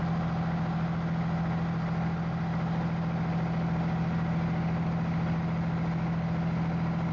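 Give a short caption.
Fire engine's motor running steadily at a fixed speed, driving its pump while the deck gun sprays water, with one strong steady hum.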